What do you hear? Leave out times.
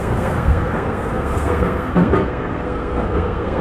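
Metro train heard from inside the carriage as it runs through the tunnel: a steady rumble with clacking from the wheels.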